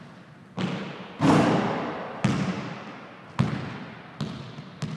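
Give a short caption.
Basketball bouncing on a hardwood gym floor, dribbled and rebounding between jump shots. The thuds come irregularly, with a couple of short pauses, and each rings out in a long echo in the empty gym.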